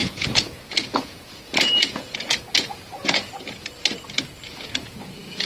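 A series of irregular sharp plastic and metal clicks and knocks from handling the controls and levers of a small 110 cc ATV while its engine is off.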